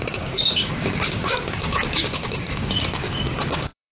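Steel ladle stirring and scraping through food in a steel kadai, clinking against the pan again and again, over street background noise. The sound cuts out for a moment near the end.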